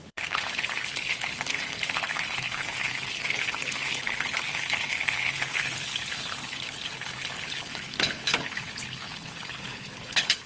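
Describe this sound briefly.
Chicken pieces frying in oil in a nonstick frying pan.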